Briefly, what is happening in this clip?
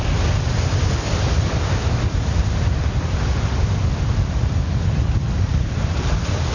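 Wind buffeting the microphone in a steady low rumble.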